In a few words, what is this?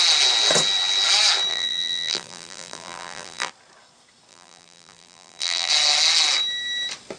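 cordless drill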